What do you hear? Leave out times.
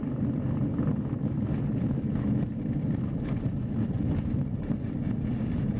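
Light aircraft's piston engine and propeller running at low power while taxiing on a grass airstrip, heard from inside the cockpit.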